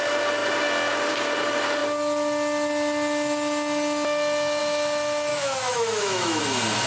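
Italian-made industrial spindle on a CNC router milling an aluminium plate: a steady whine over the rough cutting noise. A little over halfway through, the whine falls smoothly in pitch as the spindle winds down after the emergency stop is hit, its end mill's flutes packed with aluminium.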